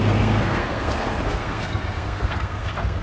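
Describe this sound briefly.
1996 Geo Tracker's four-cylinder engine running steadily as the small 4x4 moves off in gear. The clutch now engages after the clutch cable was replaced and tightened.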